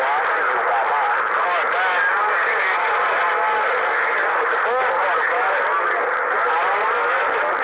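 A distant station's voice coming in over a President HR2510 transceiver's speaker: thin, narrow-band radio speech with noise around it, too unclear to make out words.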